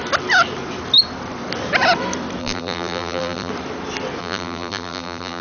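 Australian king parrots feeding on seed: light clicks of beaks on seed and a few short calls, the loudest a brief high chirp about half a second in.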